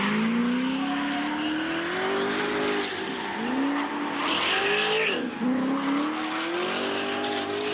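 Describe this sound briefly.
Chevrolet LS1 V8 in a BMW E36 drift car, modified to about 600 hp, revving hard with the pitch swinging up and down again and again as the car drifts, over the screech of spinning, sliding tyres.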